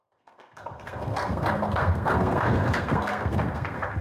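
Audience applauding: dense, irregular clapping that starts about half a second in and builds to a steady level within a second.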